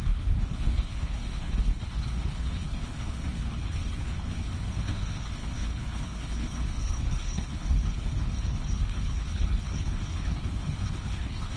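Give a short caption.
Low, uneven rumble of outdoor background noise on an open microphone.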